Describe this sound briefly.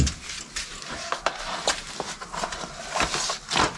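Light clicks and knocks from hands working a bicycle wheel and its tubeless valve, the lock nut being tightened on the rim.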